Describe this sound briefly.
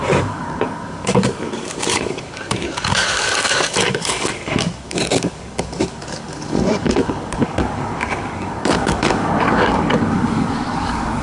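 Handling noise from a camera and lamp on a pole being worked through a hole in a concrete floor: irregular scrapes, clicks and knocks.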